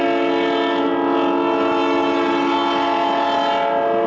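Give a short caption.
Northwestern Pacific diesel freight locomotives sounding a multi-note air horn: a short blast.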